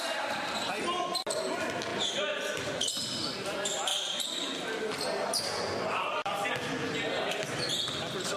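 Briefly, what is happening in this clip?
Basketball bouncing on a gym floor during play, with many short thuds, over voices in a reverberant large hall.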